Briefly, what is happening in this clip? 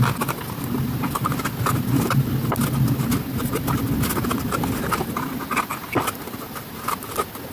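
Fingertips handling and pressing cardstock as the glued side seam of a paper bag is pressed into place: scattered small clicks, taps and scratchy rubs.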